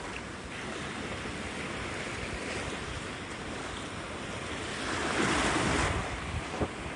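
Gulf of Mexico surf washing in over the sand, a steady wash with one wave surging louder about five seconds in. Wind buffets the microphone.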